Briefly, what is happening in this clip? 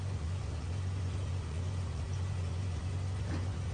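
Ford N-series tractor's four-cylinder engine idling steadily, run to check the mixture after the carburetor was cleaned and refitted.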